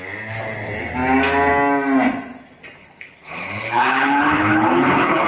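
Cattle mooing: two long moos, each rising and then falling in pitch, the second starting about three seconds in.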